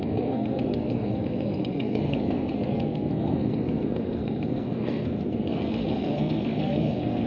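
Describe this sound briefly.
Two-stroke chainsaw cutting through a tulip poplar trunk.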